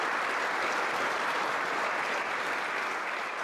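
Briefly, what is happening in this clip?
The choir's final chord cuts off into a brief lull.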